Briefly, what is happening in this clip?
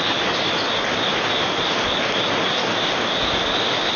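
Steady insect chorus: a continuous pulsing trill held at one high pitch, over an even outdoor hiss.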